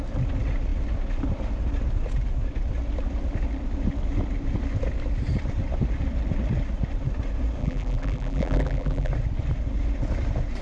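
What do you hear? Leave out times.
Steady rumble of a dog scooter rolling fast over a dirt forest track behind a pulling dog: tyre noise on the ground and wind on the microphone, with occasional clicks and knocks from the scooter.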